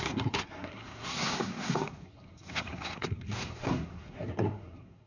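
Debris being trodden on and shifted inside a steel dumpster: irregular crunching, scraping and knocking of drywall, foam and cardboard, with a sharp knock about four and a half seconds in, over a low steady hum.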